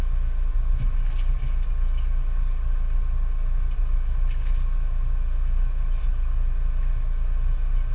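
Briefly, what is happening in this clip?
Off-road 4x4's engine idling with a steady low rumble.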